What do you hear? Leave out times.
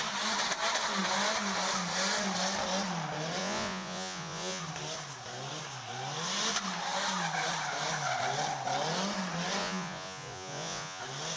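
Nissan Silvia drift car held in a continuous drift around a barrel.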